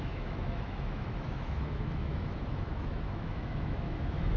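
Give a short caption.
Street traffic going by.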